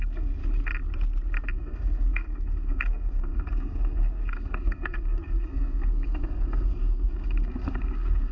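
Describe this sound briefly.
Rumble of a moving bicycle heard on its camera's microphone: wind buffeting and tyres rolling over a gravel trail, with scattered crunches and rattles.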